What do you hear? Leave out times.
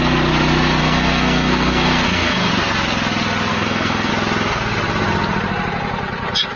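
Gasoline engine of a walk-behind power trowel running steadily while troweling a fresh concrete slab.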